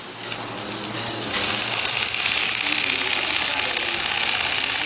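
JOOKE CNC template sewing machine stitching quilting lines at a fast, even needle rhythm. It starts up near the beginning and comes up to full speed about one and a half seconds in.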